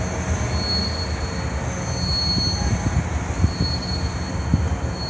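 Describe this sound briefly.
CN freight train of covered hopper cars rolling past: steady rumble of steel wheels on rail.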